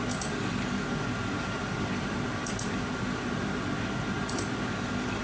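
Computer mouse button clicked three times, each a quick pair of clicks, over a steady low hum.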